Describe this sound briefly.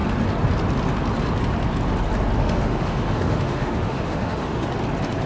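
Freight train rolling past: a steady rumbling noise with scattered light clicks of wheels on the rails.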